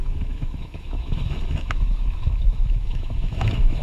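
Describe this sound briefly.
Canoe paddling: a wooden paddle stroking through river water, under a heavy low rumble of wind on the microphone.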